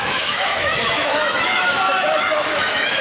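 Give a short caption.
Several voices shouting and calling over one another in an ice rink, with the scrape of skates on the ice underneath.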